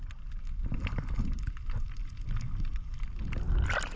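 Underwater sound heard through a GoPro housing held below the surface over a shallow rock reef: a muffled low rumble of moving water with faint scattered clicks. Just before the end comes a brief splash as the camera breaks the surface.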